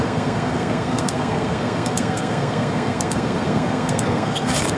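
Computer mouse button clicked over and over, each click a quick press-and-release pair, about once a second, with a brief rustle just before four and a half seconds in.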